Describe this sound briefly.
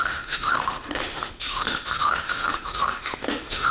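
Crushed ice being bitten and chewed, a fast run of sharp crunches with brief pauses between mouthfuls.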